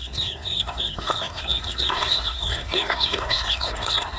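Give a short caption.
A group of Pekin ducklings peeping rapidly and continuously while they paddle and splash in a metal basin of water.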